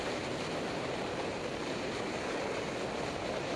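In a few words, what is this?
wind noise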